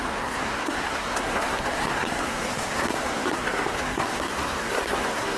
Milano, Italy - Raindrops in the street
raindrops falling from the trees on the umbrella and on parked cars, traffic in the rain
10 November